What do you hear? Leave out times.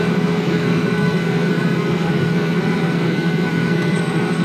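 Steady cabin noise inside a Boeing 737-800 taxiing after landing. Its CFM56 engines run at idle as a low drone, with a few steady whining tones above it.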